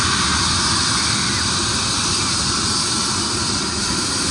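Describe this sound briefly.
MD900 Explorer helicopter's turbine engines running during startup.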